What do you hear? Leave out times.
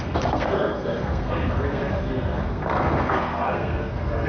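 Foosball being played: the ball is struck by the rod-mounted players and knocks against the table, giving sharp knocks at irregular intervals.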